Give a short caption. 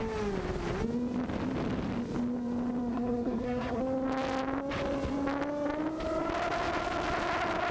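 A mini hexacopter's six Tiger MN1806 2300kv brushless motors spinning GemFan 5x3 two-blade propellers, a loud steady whine whose pitch rises and falls again and again as the throttle changes. It is heard through the onboard GoPro, with wind rushing over its microphone.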